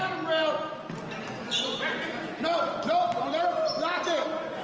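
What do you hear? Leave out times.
A basketball bouncing on a hardwood gym floor during play, with players' indistinct voices calling out over it, all echoing in a large gym hall.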